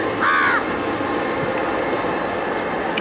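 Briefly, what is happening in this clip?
Boeing 747-200F freighter's four General Electric turbofans running at taxi power, a steady jet whine with fixed high tones.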